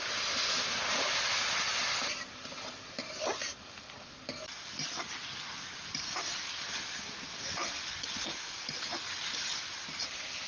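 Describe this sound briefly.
A wet spice paste of ground onion, ginger-garlic, cumin, coriander, chilli and turmeric sizzling in hot oil in a steel kadai.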